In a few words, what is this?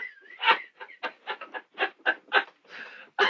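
laughter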